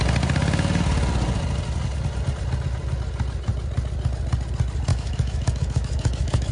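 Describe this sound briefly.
1997 Harley-Davidson Dyna Super Glide's Evolution V-twin running through its chrome exhaust.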